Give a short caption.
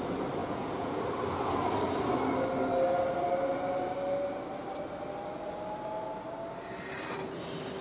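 SNCF Z 26500 double-deck electric multiple unit (TER 2N NG) moving off: its traction motors whine, rising in pitch as it gathers speed, over the rumble of wheels on rail as the cars pass.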